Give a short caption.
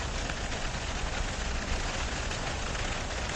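Steady rain falling on grass and lake water: an even hiss with a low rumble underneath.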